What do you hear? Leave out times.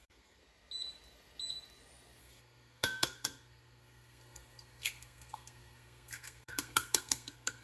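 Home kitchen cooking sounds.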